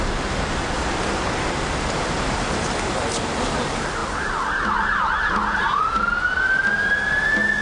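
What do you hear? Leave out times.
Busy street traffic.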